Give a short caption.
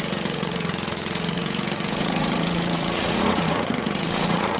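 Single-cylinder Briggs & Stratton small engine running on gasoline in a test run.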